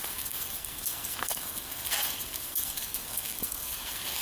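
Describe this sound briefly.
Twig fire in a Firebox camp stove crackling, with irregular sharp pops over a soft sizzle.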